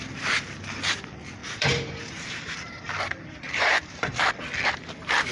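Metal scrapes and clinks as a long steel bar and socket are worked in a truck's wheel hub, with one sharp metallic clink about one and a half seconds in.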